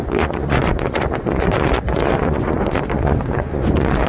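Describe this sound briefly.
Wind buffeting the microphone: a loud, gusty rumble that rises and falls unevenly.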